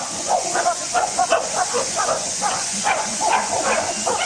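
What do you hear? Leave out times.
Chimpanzee calls.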